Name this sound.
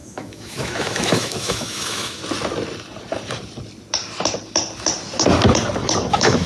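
toy car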